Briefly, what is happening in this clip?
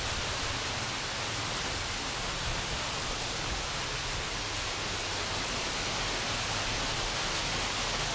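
Heavy rain pouring down onto a flooded street, a steady hiss.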